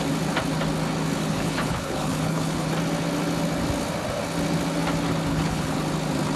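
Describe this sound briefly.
JCB 3DX backhoe loader's diesel engine running steadily as the backhoe digs, its note shifting slightly a few times. Occasional sharp clanks from the digging arm and bucket.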